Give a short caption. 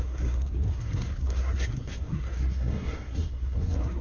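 Boat's motor running steadily under way, heard as a low drone, with irregular wind buffeting and water noise crackling over it.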